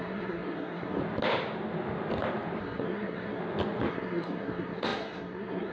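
Kitchen knife chopping on a cutting board: about six separate sharp chops at uneven intervals, over a steady background hum.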